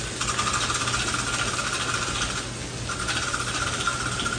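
Celery stalk being shredded by a hand-cranked rotary cone shredder, a faint rasping in two runs with a short break about two and a half seconds in.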